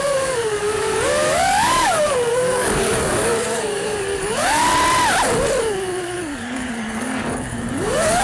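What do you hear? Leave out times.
Brushless motors and propellers of an FPV quadcopter, heard from its onboard camera, whining with a pitch that rises and falls sharply and repeatedly as the throttle is punched and cut through flips and dives. A faint steady high-pitched tone runs underneath.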